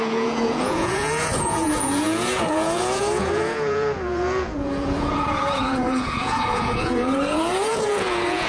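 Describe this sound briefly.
Nissan RB26 twin-turbo straight-six in a BMW M3 drift car, revving hard and dropping again and again as the throttle is worked through a drift, with tyres squealing as they spin and slide.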